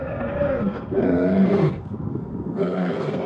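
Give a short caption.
Male lions roaring.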